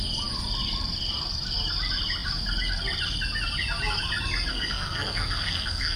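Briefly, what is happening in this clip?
Insects trilling steadily, a continuous high buzz under a regularly repeating pulsed chirp, with scattered bird chirps and a few short clicks.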